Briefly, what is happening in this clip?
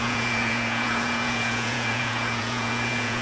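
Leaf blower running steadily at full throttle, blowing leaves, with a constant high whine over the rush of air.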